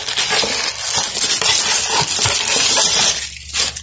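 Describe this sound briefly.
A cardboard box being opened and packaging rustled and crinkled as a small speaker is lifted out.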